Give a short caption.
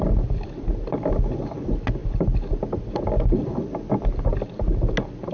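Sprint kayak being paddled: the paddle blades dip and pull through the water in a steady, repeating stroke rhythm, with splashing, and a few sharp clicks or knocks.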